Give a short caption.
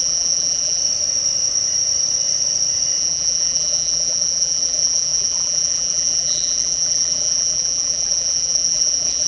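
Steady, high-pitched drone of a rainforest insect chorus, several insects buzzing at constant pitches with no pause.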